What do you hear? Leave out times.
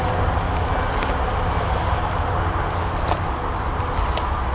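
Dry weeds and brush crackling and rustling with many quick clicks as people and a dog push through them on foot, over a steady low rumble.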